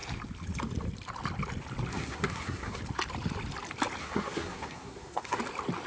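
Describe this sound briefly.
Canoe being paddled across calm water: paddle strokes with splashes, drips and small knocks scattered throughout.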